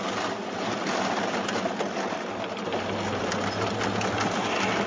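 Car engine and road noise heard from inside the cabin while driving, a steady rattly running with a low hum and a few sharp clicks a little after the middle.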